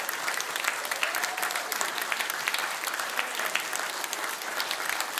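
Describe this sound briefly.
Audience applauding steadily.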